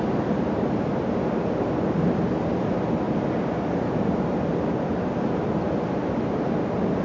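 Steady, even background hiss with a low rumble: room noise, with no distinct event standing out.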